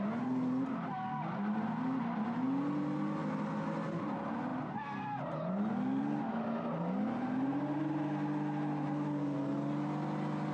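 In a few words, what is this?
car engine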